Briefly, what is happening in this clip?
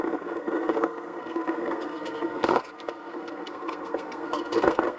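Westinghouse RA/DA regenerative radio receiver putting out a weak, noisy broadcast signal that swells and fades, broken by a few sharp crackles as the tuning and regeneration knobs are turned. The crackling and fading are the signs of a bad connection in the set, which the owner suspects but has not yet found.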